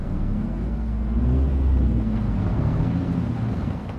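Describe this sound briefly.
Chevrolet Corvette C8's V8 engine running as the car drives in.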